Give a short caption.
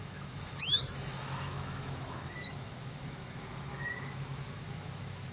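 Domestic canary calling.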